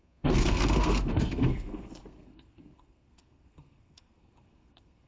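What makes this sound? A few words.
car crash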